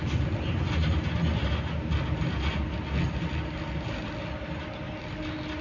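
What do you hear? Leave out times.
Tram car running along the rails, heard from inside the passenger saloon: a steady rumble of wheels on track with rattling.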